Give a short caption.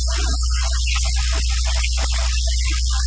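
Steady low electrical mains hum with faint hiss, at a level close to near silence.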